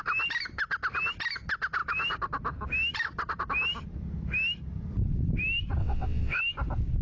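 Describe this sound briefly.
Grey francolin (teetar) calling.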